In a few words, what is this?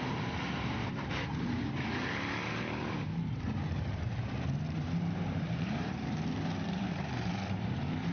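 truck engine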